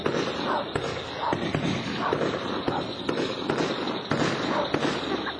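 Fireworks going off: a continuous dense crackle with many sharp cracks in quick, irregular succession.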